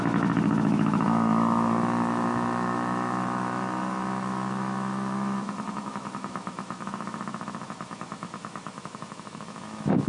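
Small child's dirt bike engine buzzing as it rides away, fading steadily into the distance. Near the end, a brief louder sweeping sound close to the microphone.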